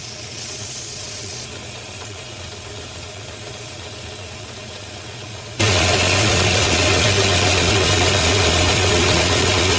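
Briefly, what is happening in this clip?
Small bench lathe running with a steady motor hum, spinning a screwdriver's metal shaft.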